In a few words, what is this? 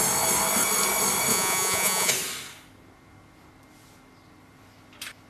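stand mixer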